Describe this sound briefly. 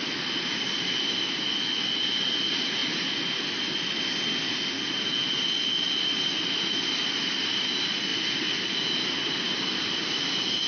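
Taxiing MiG-29 fighter's twin jet engines at low power.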